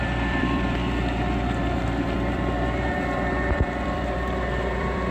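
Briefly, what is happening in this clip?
New Holland T7.225 tractor's six-cylinder diesel engine running steadily under load while pulling a reversible mounted plough through the soil.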